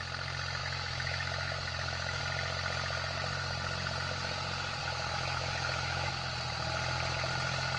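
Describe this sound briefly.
Tractor engine running steadily under load while pulling a disc harrow through a field, growing gradually louder as it comes nearer.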